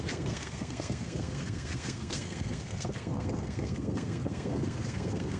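Wind buffeting the microphone over the rumble of an e-rickshaw riding across loose gravel, with many small clicks and crunches of stones under the tyres.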